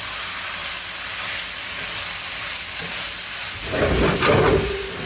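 Stir-fried noodles with shrimp and vegetables sizzling in a hot pan, a steady hiss. About three and a half seconds in, a louder spell of about a second as a wooden spatula stirs and tosses the noodles against the pan.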